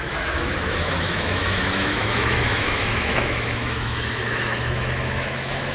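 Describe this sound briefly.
Road traffic on a wet street: a pickup truck's engine running close by, with tyres hissing on wet pavement.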